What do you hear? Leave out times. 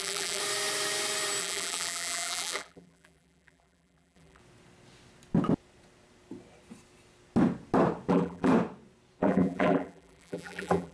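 Cordless drill boring a hole in a small wooden part.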